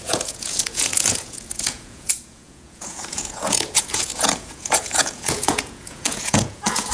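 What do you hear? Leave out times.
Packing tape being ripped and peeled off a cardboard box in irregular tearing bursts, with cardboard flaps scraping and crinkling.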